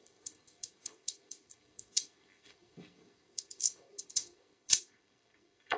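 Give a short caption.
Small magnetic balls clicking sharply as they are snapped together by hand, in quick clusters of clicks with short pauses between.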